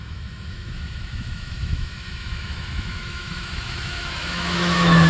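Electric motor and propeller of an RC model plane, an E-flite Carbon Z Cessna 150T, growing louder as it makes a low, close pass. The whine peaks and drops in pitch about four and a half seconds in, over a steady wind rumble on the microphone.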